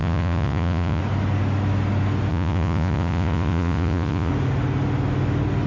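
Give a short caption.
Bizon Rekord Z058 combine harvester's diesel engine running steadily, a loud even hum.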